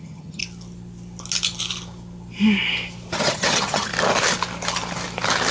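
Close-up chewing of a crunchy snack: a few small mouth clicks at first, then dense, rapid crunching from about three seconds in.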